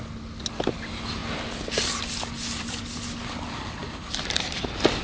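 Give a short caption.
Light clicks, knocks and rustling from an angler handling his landing net and tackle as he brings a netted fish in to the bank.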